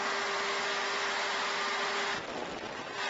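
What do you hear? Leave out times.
Loud steady drone of running machinery with a constant whine, like a large blower fan.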